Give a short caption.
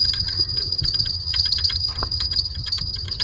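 Fishing reel being cranked in fast ticking as a hooked striped bass is fought to shore.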